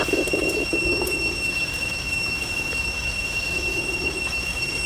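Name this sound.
dove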